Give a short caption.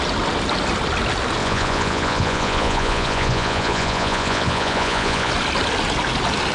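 Steady wind rushing outdoors.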